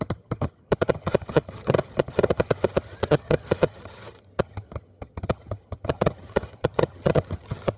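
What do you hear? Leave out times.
Aerial fireworks.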